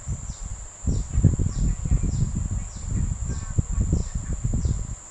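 Close rustling and bumping from hands working thread and a fine crochet hook near the microphone, loudest through the middle. Behind it, a steady high insect trill and a short falling chirp repeated about every half second.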